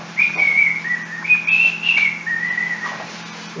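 A man whistling a short tune of several held notes that step up and down, stopping about three seconds in.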